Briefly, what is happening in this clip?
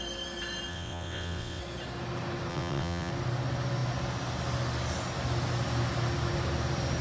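A train rolling past, its wheels clicking at a regular beat over the rail joints and squealing in a high steady tone.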